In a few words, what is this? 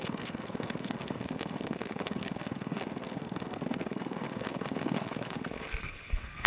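skis in snow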